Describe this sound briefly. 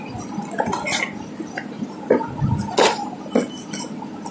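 Cardboard flashlight box handled and turned over in the hands: faint, scattered light taps and clicks.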